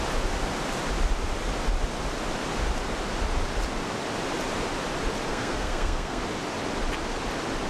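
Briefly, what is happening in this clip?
Steady rushing of a fast alpine river through a rocky gorge, with wind buffeting the microphone in low gusts.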